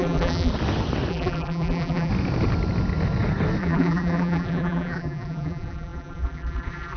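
Snowmobile engine running under way with track and wind noise. It eases off about four and a half seconds in as the sled slows, settling to a lower, quieter idle.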